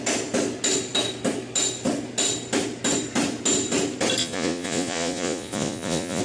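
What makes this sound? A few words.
hammer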